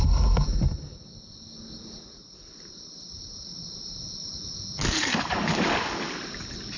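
A Ballista Bat pistol crossbow firing a bowfishing arrow about five seconds in: one sharp, loud snap, followed by about a second of fainter noise. A steady high insect drone sounds throughout, with rustling from movement in the first second.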